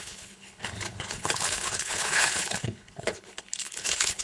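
Crinkling and rustling of a 2019-20 Panini Contenders Basketball cardboard box being opened and its wrapped card packs handled, with a couple of short knocks about two and a half seconds in.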